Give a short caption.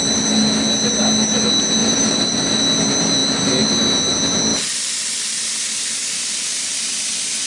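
FICEP Valiant CNC beam line milling a steel beam flange with a spindle-driven cutter.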